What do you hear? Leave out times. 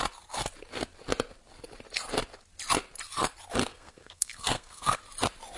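Hard clear ice being bitten and chewed close to a clip-on microphone.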